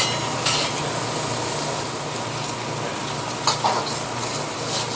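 Steady low background hum with a few faint clicks of cutlery against a bowl, about a second in and again near four seconds.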